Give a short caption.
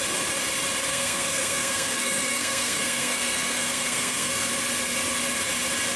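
Hightex hot air welding machine running while seaming PVC fabric: a steady, loud hiss of hot air from the welding nozzle. Under it is a steady motor whine that drops out and comes back several times.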